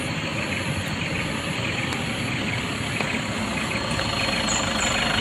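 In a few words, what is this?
truck engine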